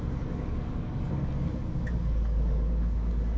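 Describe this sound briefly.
Scania S450 truck's diesel engine running as the truck drives, with a steady low rumble of engine and road heard in the cab.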